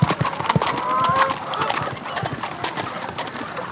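Horses' hooves clip-clopping at a walk on stone, getting fainter as they go.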